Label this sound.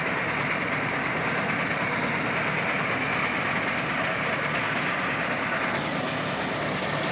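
tractor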